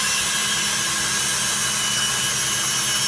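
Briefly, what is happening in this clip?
Rockwell vertical band saw resawing a wide board in half, a steady rush of cutting over the machine's hum.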